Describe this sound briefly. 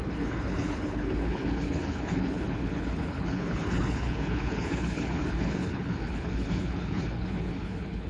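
CSX freight train's autorack cars rolling through a grade crossing.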